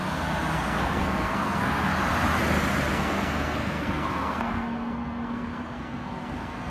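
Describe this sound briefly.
Road traffic passing on a busy dual carriageway.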